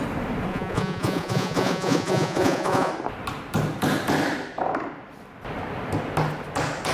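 Small hammer tapping small nails into a thin wooden batten, fixing it over insect-screen mesh: a quick, irregular run of light taps starting about a second in, with a short pause a little past the middle.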